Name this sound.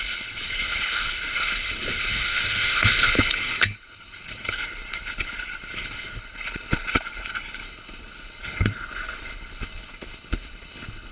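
snowboard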